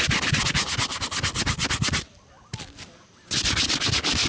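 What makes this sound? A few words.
shoe brush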